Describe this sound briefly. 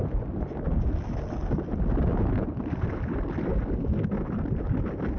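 Wind buffeting the microphone: a loud, uneven rumble with no clear tones, strongest in the low end.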